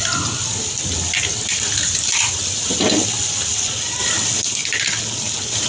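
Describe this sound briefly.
Onion-tomato masala sizzling in hot oil in a frying pan as whole raw eggs are added, a steady high hiss with scattered sharp pops and clicks.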